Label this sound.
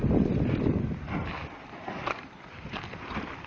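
wind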